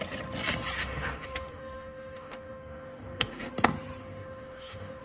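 Hands handling and rubbing crochet yarn, a soft rustle, with two sharp clicks about half a second apart a little past the middle.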